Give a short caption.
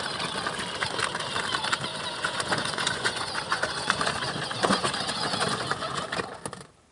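Peg Perego battery-powered ride-on toy Jeep driving over a muddy dirt track.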